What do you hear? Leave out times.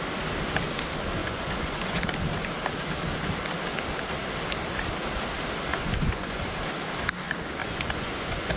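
Steady rain falling.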